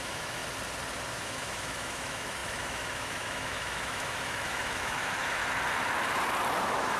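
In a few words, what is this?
truck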